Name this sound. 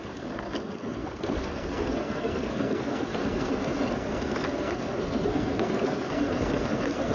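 rain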